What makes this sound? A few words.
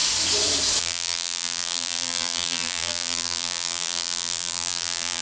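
frying food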